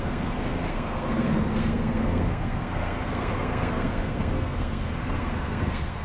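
Truck engine running steadily while driving on a rough dirt road, with three short sharp clicks about two seconds apart.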